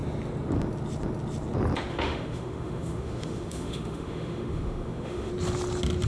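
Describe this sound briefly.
Small soft clicks and taps of syrup-glazed pecans being pressed into a pie filling over a steady background hum.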